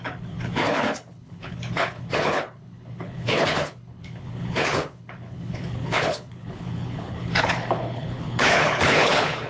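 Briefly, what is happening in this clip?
Screwdriver tip scraping and chipping grout out of the joint between floor tiles, in a series of short, sudden gritty strokes.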